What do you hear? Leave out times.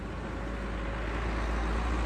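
Diesel truck engines running as loaded trucks pull through a bend, with other road traffic.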